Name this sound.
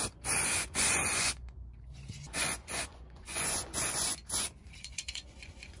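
spray paint can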